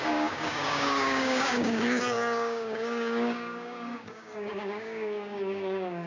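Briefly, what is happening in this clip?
Rally car engines at full throttle on a tarmac stage, revving up and dropping back over and over through quick gear changes, as several cars pass in turn: a Porsche 911 first, a Peugeot 208 later on.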